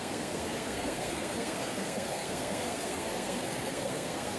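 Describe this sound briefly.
Shallow rocky river running steadily over stones and a small riffle, an even rushing of water.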